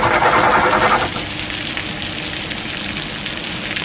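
Grated potato rösti sizzling in a nonstick frying pan, its uncooked side just turned down onto the hot pan to brown. The sizzle is louder for about the first second, then settles to a steady, quieter crackle.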